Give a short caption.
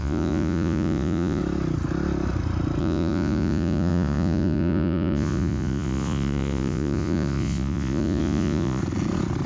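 Honda CRF250R dirt bike's single-cylinder four-stroke engine ridden hard on a motocross track.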